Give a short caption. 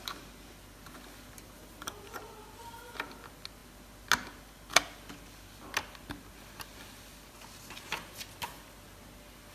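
Small plastic LEGO bricks clicking and tapping as they are pressed together onto a build and picked from loose parts on a table: irregular sharp clicks.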